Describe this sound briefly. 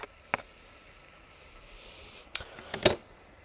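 Chopped onion being scraped off a cutting board into a stainless steel pot: scrapes of the board and onion, with a string of sharp clicks and knocks.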